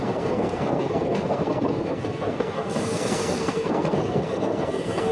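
Passenger train running along the track, heard from an open coach window: steady wheel-and-rail rumble with a held whine that grows louder near the end, and a brief hiss about three seconds in.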